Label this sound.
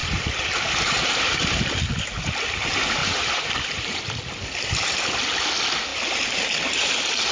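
waves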